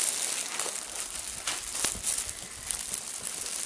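Rustling of a blouse and its plastic wrapping being handled, growing quieter near the end.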